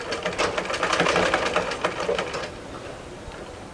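Domestic sewing machine stitching a seam in cotton fabric: a quick, even run of stitches lasting about two and a half seconds, then it stops.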